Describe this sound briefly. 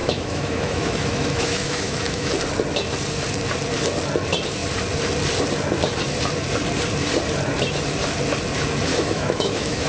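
Fried rice stir-fried in a wok: a metal ladle scrapes and clanks against the wok over a steady sizzle, with frequent short knocks.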